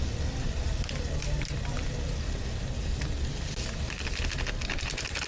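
Plastic seasoning sachet crinkling as it is handled and shaken out over a pot. There are a few light clicks at first, then a dense, rapid crackle that builds in the last second and a half.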